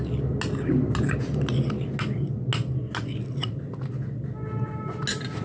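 A spoon tapping and clicking against a glass bowl as fresh cream is scooped in, in scattered sharp taps, the loudest near the end.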